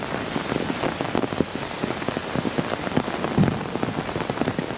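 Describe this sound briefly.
Steady rain falling on surfaces, with a dense, even patter of drops.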